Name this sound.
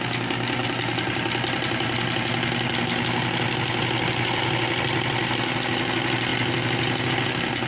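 sewing machine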